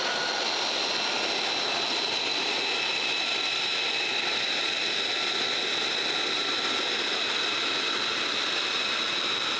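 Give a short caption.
F-35A Lightning II's Pratt & Whitney F135 turbofan running at ground idle.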